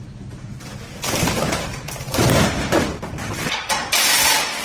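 Steel shipping-crate frame being unbolted: metal knocks and clatter, a loud knock about halfway through, and a short burst of a cordless impact driver near the end.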